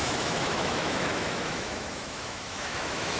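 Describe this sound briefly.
Sea waves washing up and back over a pebble beach.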